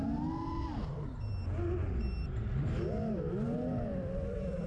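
Holybro Kopis 2 FPV quadcopter's brushless motors whining, heard through its onboard camera. The pitch rises, drops sharply about a second in, then swings up and down again with throttle changes as it dives and banks.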